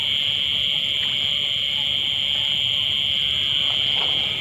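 Night-time chorus of insects in a rural field: a steady, high-pitched shrill without a break.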